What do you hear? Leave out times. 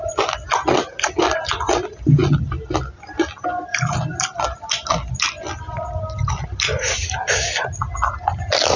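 A person chewing pani puri close to the microphone: the crisp fried puri shells give a run of sharp crunches and crackles.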